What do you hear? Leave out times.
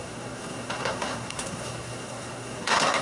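Burger patties and French toast sizzling in stainless pans on a gas range, over a steady low hum.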